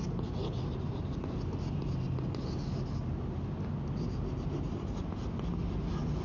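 Chalk scratching and tapping on a chalkboard as words are written in short strokes, over a steady low hum.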